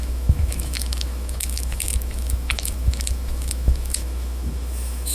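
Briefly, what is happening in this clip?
Spatula scraping and mashing softened butter against a glass bowl, creaming it with sugar.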